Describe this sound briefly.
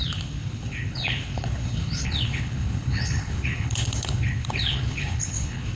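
Birds chirping, many short notes that slide downward, repeated throughout. A few sharp clicks come through.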